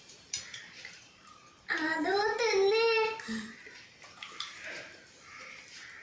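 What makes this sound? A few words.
child voice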